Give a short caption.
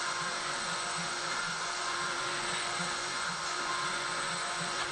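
CNC router at work on a wooden board: the spindle runs with a steady high whine and hiss, while the stepper motors give a lower tone that rises and falls over and over as the axes move.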